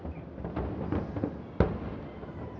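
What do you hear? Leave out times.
Distant aerial fireworks shells bursting in an irregular series of booms and cracks over a low rumble.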